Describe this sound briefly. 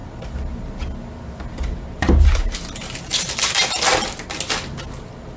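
A foil trading-card pack of Panini Mosaic soccer cards being torn open.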